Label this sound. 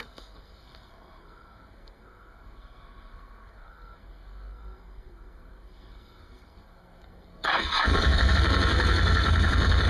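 ATV engine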